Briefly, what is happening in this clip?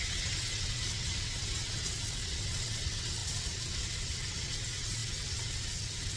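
Boneless club steaks sizzling in a frying pan as they are turned over.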